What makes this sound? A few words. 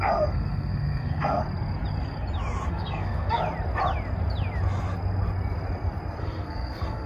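dog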